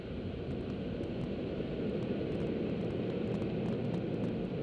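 Steady low rushing rumble of drive-through car wash equipment heard from inside the car, swelling slightly over the seconds, with a few faint light ticks.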